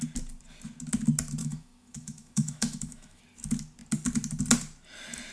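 Typing on a computer keyboard: quick runs of keystrokes with short pauses between them as code is entered.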